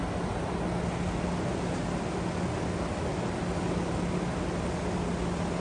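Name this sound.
machinery hum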